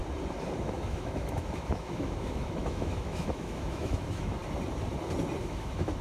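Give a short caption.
Inside a ScotRail HST's Mark 3 coach running at speed: a steady rumble of wheels on the rails, with scattered light clicks from the track.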